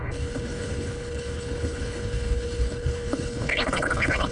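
A steady electrical hum with a faint steady tone. Near the end comes a short cluster of sharp clicks and rattles from handling the halves of an airsoft AEG gearbox shell while lining up its internal parts for reassembly.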